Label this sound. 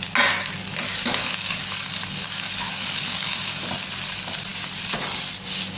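stir-frying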